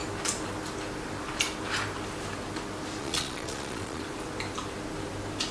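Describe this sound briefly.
Eating at the table: metal chopsticks and a spoon clicking against bowls now and then, with soft chewing and slurping noises, over a steady low hum.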